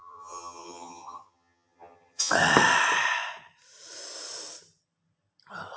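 A man gulping tea from a glass, then a loud open-mouthed exhale, like a satisfied 'ahh' or sigh, about two seconds in. A softer breath out follows a second later, and there is a short mouth sound near the end.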